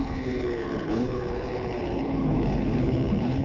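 A Fantic 50 Performance motard's two-stroke 50cc engine, fitted with a full Giannelli exhaust, running on the move. Its pitch rises and falls as the throttle is worked.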